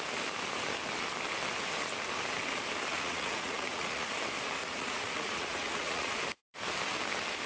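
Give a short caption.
Heavy rain falling steadily.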